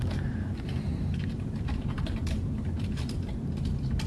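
Typing on a computer keyboard: irregular, closely spaced keystroke clicks with short gaps, over a low steady background hum.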